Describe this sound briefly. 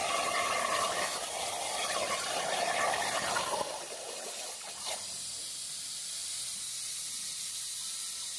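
CNC plasma cutting torch cutting steel plate: a loud, steady hiss of the arc and air.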